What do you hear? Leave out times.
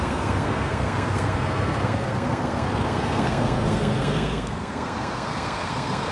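Classic cars driving past one after another with their engines and exhausts running.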